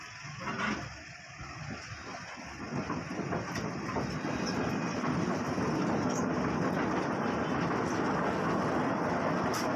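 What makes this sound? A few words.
pipe mould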